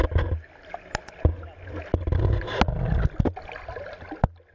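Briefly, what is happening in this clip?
Muffled water sloshing and gurgling heard through a submerged GoPro Hero 3 Black's waterproof housing, with irregular knocks and bumps against the housing.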